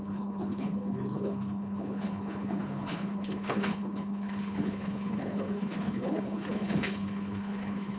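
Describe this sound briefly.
Industrial lockstitch sewing machine stitching a fabric face mask over a steady electric hum, with a few sharp clicks and short clattery bursts.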